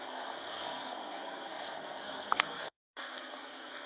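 A steady buzz like flying insects, broken by two sharp clicks about two and a half seconds in. Just after the clicks the sound cuts out completely for a moment, then resumes.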